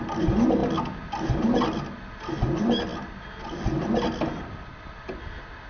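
Cold Craftsman cast-iron Tecumseh engine on a Sears Suburban 12 garden tractor being cranked by its starter on a jump pack, turning over with a pulse about once a second and not catching. The pulses fade out after about four and a half seconds.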